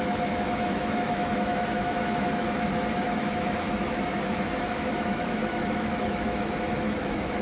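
Steady mechanical hum with two constant tones over a fan-like hiss, from running stage lighting equipment.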